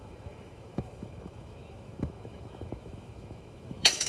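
Fencers' footwork on grass: a few scattered dull thumps, the sharpest about a second in and just after two seconds.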